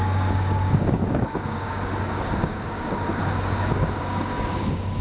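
Train running at speed, heard from inside the carriage at the window: a steady rumble of wheels on the rails with a low hum, a thin whine that slowly rises in pitch, and scattered knocks over the rail joints, the loudest about a second in.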